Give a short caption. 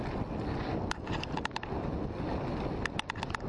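Wind rushing over the camera microphone and a mountain bike rattling over a rough dirt trail at speed, with frequent sharp clicks and knocks as it hits bumps.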